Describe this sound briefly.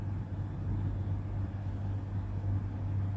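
Steady low hum with no breaks or changes.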